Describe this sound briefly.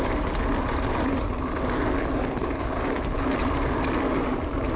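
Mountain bike descending a dirt singletrack: steady wind rush on the camera microphone over the rolling of knobby tyres, with frequent short clicks and rattles from the bike over bumps.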